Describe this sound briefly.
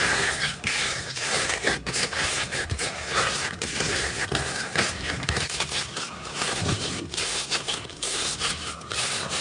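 Fingers scraping, pressing and squeezing bubbly slime in a plastic tub, giving dense, irregular crackling and popping as the tiny bubbles burst.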